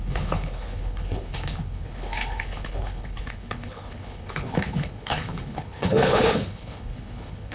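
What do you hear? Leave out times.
Small cardboard cosmetic boxes handled and set down on a hard floor: irregular taps and clicks.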